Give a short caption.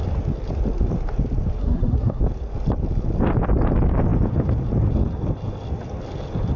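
Wind buffeting the microphone of a camera on a moving bicycle, with tyre noise and small clicks and rattles from the bike.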